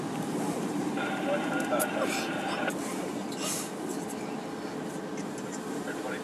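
Distant CN GP38-2W road-switcher's diesel engine (16-cylinder EMD 645) running steadily as a low rumble while it shunts freight cars. A brief muffled voice comes in about one and a half seconds in, and there are a few faint clicks.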